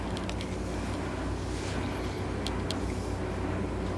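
Steady low background hum of the room, with a few faint ticks.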